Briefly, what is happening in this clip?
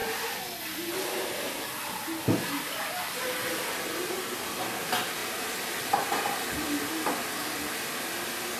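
A Cavalier King Charles Spaniel puppy and its mother playing over a toy on a tile floor: scattered clicks and knocks and a few short dog vocalisations over a steady hiss.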